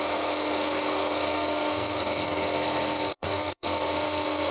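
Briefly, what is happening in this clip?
Steady mechanical whine with a strong high hiss from the engine bay of a 2011 Toyota Yaris during an engine flush: the engine runs while flushing fluid is drawn from the hanging canister through the hoses into the engine.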